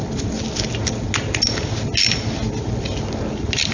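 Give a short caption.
Small metallic clicks and clinks of a hand tool and carburetor parts being handled: a series of short, sharp ticks with a bright ringing edge.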